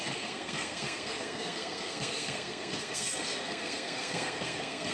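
Passenger train running past, its coach wheels clattering over the rail joints in a quick, uneven rhythm under a steady rumble.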